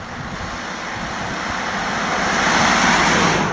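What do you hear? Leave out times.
A car passing close by on the road.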